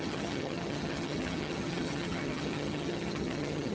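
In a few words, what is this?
freight train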